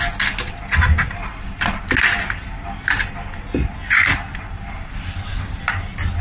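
Handling noises: about half a dozen short rustles and light knocks as a ceramic mug is touched and turned on a wooden table, the loudest about two seconds in.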